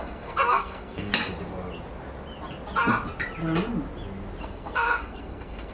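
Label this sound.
chicken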